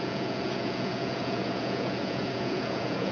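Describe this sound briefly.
Cabin noise of a Boeing 787-9 during takeoff.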